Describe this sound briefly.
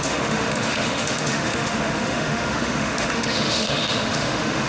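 Orange juice dripping and trickling from hand-squeezed oranges into a pot of hot melted lard, with scattered small crackles as the juice spits in the fat, over a steady low hum.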